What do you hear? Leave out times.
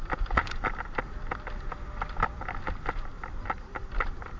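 Wind buffeting the microphone of a handlebar-mounted camera on a moving bicycle, a steady rumble with tyre noise, and frequent short rattles and knocks as the bike rolls over the cracked asphalt.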